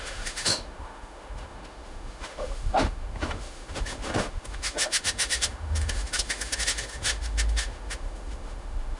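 Garden rake scratching and scraping cuttings and soil over the ground, with the rustle of a plastic garden-waste bag being filled; a couple of sharper clicks in the middle.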